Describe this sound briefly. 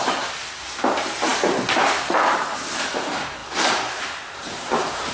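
Bare and sandalled feet stamping and landing on a wooden floor, about nine irregular thuds that echo in a bare room.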